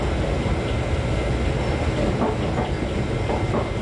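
Inside a diesel light-rail railcar under way: a steady low rumble of engine and wheels on the track, with a cluster of short knocks from the wheels over rail joints in the second half.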